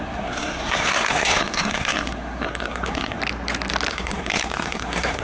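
Crinkling and rustling with scattered sharp clicks, close to the microphone, from something being handled, starting about half a second in and stopping just before the end.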